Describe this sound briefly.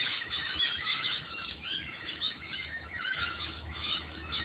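A dense chorus of many birds chirping and calling over one another without pause.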